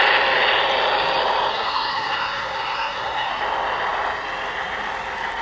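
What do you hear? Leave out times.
Model freight train running past on the layout track: a steady noise of the wheels rolling on the rails.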